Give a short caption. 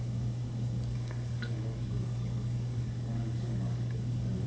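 A steady low hum.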